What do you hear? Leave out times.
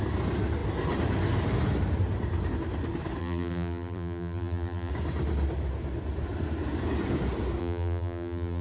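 Freight train of tank cars and covered hoppers rolling past.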